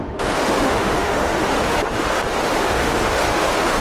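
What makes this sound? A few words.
river rapids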